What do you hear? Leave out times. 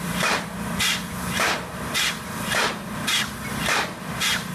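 Crane engine running steadily.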